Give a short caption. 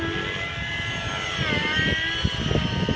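Nitro-fuelled RC helicopter flying low.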